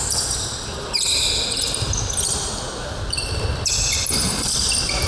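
Basketball game play on a gym floor: sneakers squeaking many times in short high-pitched chirps as players cut and stop, with a basketball being dribbled.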